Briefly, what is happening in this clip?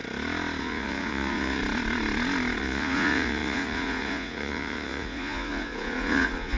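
Honda dirt bike engine revving up and down as it is ridden along a rough wooded trail, the throttle opening and closing again and again.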